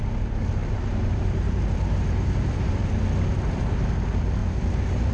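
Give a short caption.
Light aircraft engine and propeller droning inside the cockpit of a Tecnam P2002JF during the landing and rollout.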